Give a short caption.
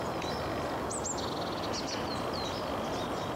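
Small songbirds singing, with short high chirps, trills and quick whistled glides repeated throughout, over a steady low rush of background noise.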